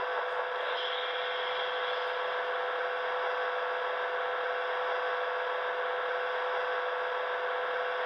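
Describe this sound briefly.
Onboard sound system of a Broadway Limited HO-scale GG1 electric locomotive model, heard through its small speaker.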